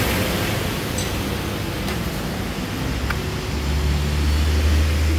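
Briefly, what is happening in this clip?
Street traffic: engines of cars and a heavy vehicle passing.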